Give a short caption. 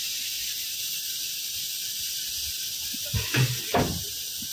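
Steady high hiss of compressed air from a CNC router's pneumatic auto-loader, its vacuum suction cups lifting a sheet of board.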